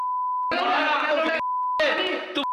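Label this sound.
censor bleep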